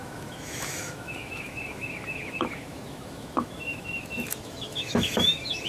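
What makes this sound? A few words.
bird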